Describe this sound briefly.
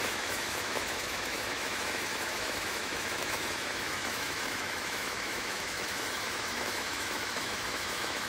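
Chicken tocino boiling in water in a frying pan, a steady bubbling that keeps on evenly. This is the stage where the meat cooks through in water before any oil goes in.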